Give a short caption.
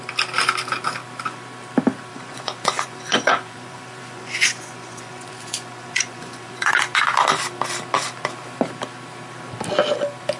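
Kitchen handling sounds: a spoon tapping and scraping in a plastic food container while a seasoning sauce is stirred, with containers and lids being picked up and set down. Irregular clicks and knocks, with a few short runs of scraping.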